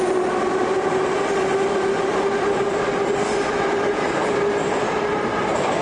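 Moscow Metro train running along a station platform: a steady rumble of wheels and carriages with a steady motor whine.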